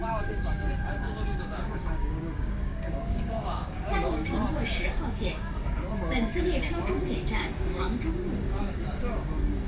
Yangpu District, Shanghai - The elderly and children
The elderly and children, from Wujiaochang station to Siping Road station, Binaural recording, Zoom H6+ Soundman OKM II
Shanghai, China, November 2013